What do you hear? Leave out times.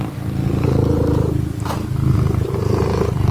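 Kitten purring steadily in close up.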